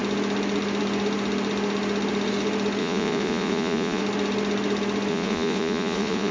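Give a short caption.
Film projector running: a steady motor hum with a low tone and a higher one above it, unchanging throughout.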